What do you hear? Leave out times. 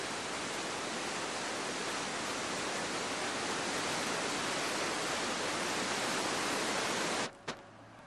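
Waterfall rushing.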